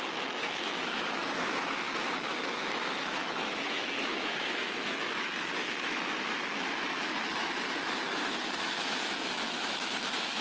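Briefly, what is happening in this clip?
GE J79 turbojet engine running steadily at idle, a constant even rush of noise with no change in pitch or level.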